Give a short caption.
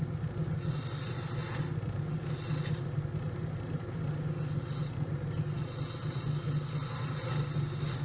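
Grizzly wood lathe running with a steady motor hum while a hand-held turning tool cuts a spinning wooden blank.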